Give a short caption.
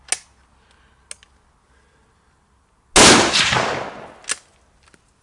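Light clicks of the scoped rifle being handled.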